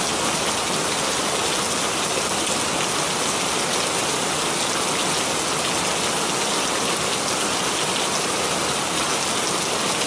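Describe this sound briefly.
Steady rain hitting a truck's windshield, heard from inside the moving cab, blended with the even hiss of tyres on the soaked highway.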